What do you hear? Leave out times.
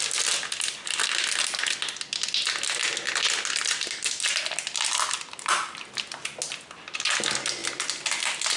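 Thin clear plastic wrapper around a small Kinder Surprise toy crinkling and rustling as it is handled and opened.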